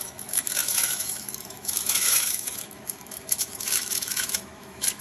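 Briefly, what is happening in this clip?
A metal spoon clinking and scraping against a glass bowl as roasted potato chunks are tipped in and mixed with a mayonnaise dressing.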